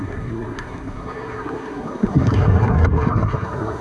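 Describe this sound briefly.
Scuba diver breathing through a regulator underwater.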